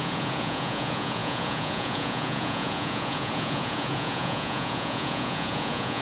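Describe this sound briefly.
Kenmore 800 washing machine mid-cycle, with water rushing steadily in the tub.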